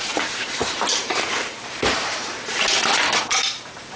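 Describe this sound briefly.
Irregular metallic clinks, knocks and rustling from hands handling parts and gear while working under a car, with a few louder clatters spread through.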